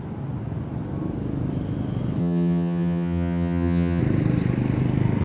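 A motor engine running, growing steadily louder over several seconds, then cut off abruptly about five seconds in.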